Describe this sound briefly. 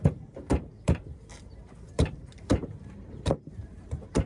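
A large cleaver-style knife chopping into the husks of green coconuts to cut them open. It lands as about ten sharp strikes at uneven intervals.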